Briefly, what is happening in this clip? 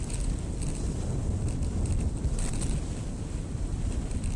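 Wind buffeting the microphone of a bicycle-mounted action camera during a fast road descent: a steady loud rumble, with brief hissy rattles.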